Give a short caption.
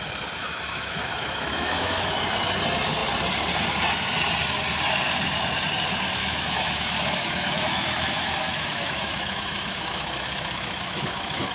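Diesel farm tractor engine labouring as its front blade pushes a load of soil.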